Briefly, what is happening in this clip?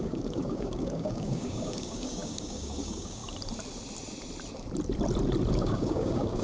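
Scuba regulator breathing heard underwater.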